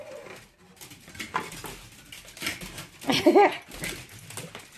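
Small pet dogs whining in excitement while waiting for their food, with one short, louder pitched whine about three and a half seconds in, amid light knocks and clicks.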